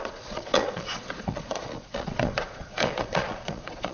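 Plastic door trim panel of a Ford F-250 being handled against the door as wiring is fed through it: faint rustling with a few light knocks and taps scattered through, the sharpest near the end.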